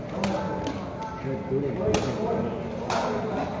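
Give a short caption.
Background chatter of spectators in a large covered hall, with four sharp knocks spread through it, the sepak takraw ball being struck or bounced between rallies.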